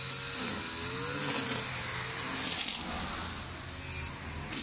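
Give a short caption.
Two-stroke brush cutter (string trimmer) running, its engine pitch rising and falling over and over as the throttle is worked.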